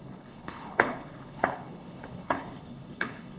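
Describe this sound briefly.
Metal spoon clinking and scraping against a glass mixing bowl at irregular intervals, stirring water into flour to form dough.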